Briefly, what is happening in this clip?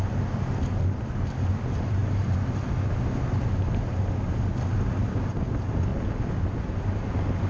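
Steady wind noise on the microphone and road noise from a vehicle travelling at freeway speed, under a constant low hum.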